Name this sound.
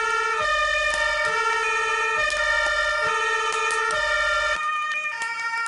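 siren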